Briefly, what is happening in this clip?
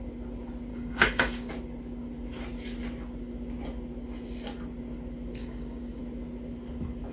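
A small knife cutting tomatoes on a plastic cutting board: scattered sharp knocks of the blade and fruit against the board, about eight in all, over a steady low hum.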